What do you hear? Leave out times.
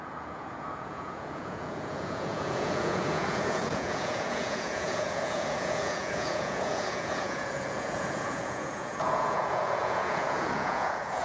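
A Thameslink Class 700 electric multiple unit passing through at speed.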